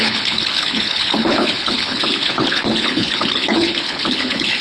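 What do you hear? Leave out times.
Sliced shallots and garlic sizzling in hot oil in a wok, with steady frying hiss. A spatula scrapes and knocks against the metal pan many times as the aromatics are stirred.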